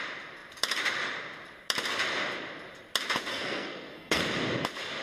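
Gunshots on an indoor shooting range: single shots roughly once a second, each with a long echo off the walls, then a quicker cluster of several shots about four seconds in.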